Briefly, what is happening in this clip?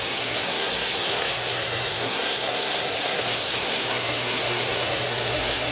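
The 1.5-horsepower Baldor motors of a CTD D22 double-head miter saw running with the blades spinning free, no cut: a steady whir with a low hum.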